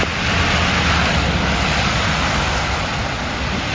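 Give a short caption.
Cars and pickups driving through deep floodwater on a road, tyres hissing and throwing up spray in a steady rush of water noise.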